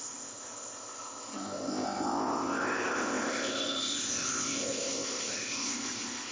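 Motorcycle road traffic passing close by: a rush of engine and tyre noise that swells about one and a half seconds in and holds, with a thin high whine over it.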